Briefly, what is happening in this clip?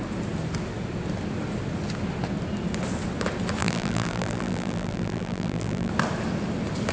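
Steady low hum of a gymnasium with faint, indistinct voices, and light shuffling and a few sharp clicks and thuds from two wrestlers grappling on a mat.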